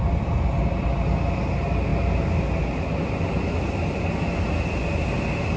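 Steady mechanical drone with a faint high whine from a parked mobile pet-cremation van that is running.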